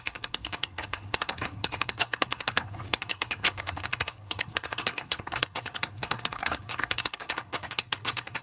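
Metal utensil clicking and scraping against a ceramic bowl in rapid, irregular taps, several a second, as soft avocado is mashed into guacamole.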